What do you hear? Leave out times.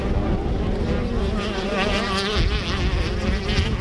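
Several motocross dirt bikes racing past, their engines revving up and down and overlapping, with wind rumbling on the microphone.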